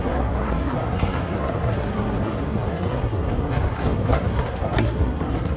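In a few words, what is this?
metro train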